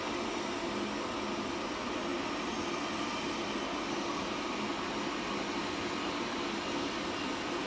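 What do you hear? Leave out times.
Boeing 777 jet engines running at taxi power as the airliner taxis past, a steady even rush of jet noise with a low hum.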